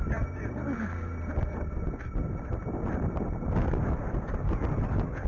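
Body-worn camera jostled by a running wearer: wind buffeting the microphone over a run of knocks from footfalls and gear rubbing.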